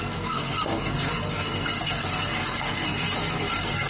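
A whisk stirring a cocoa milk mixture in a stainless steel pot, with quick, steady strokes against the metal.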